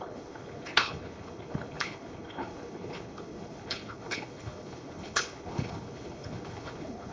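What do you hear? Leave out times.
Close-miked eating of rice mixed with perilla seed pork curry: steady chewing with wet mouth clicks and smacks at irregular intervals.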